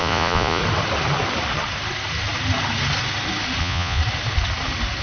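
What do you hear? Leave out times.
Motorcycle running along at riding speed, with wind rushing over the phone's microphone in uneven low gusts.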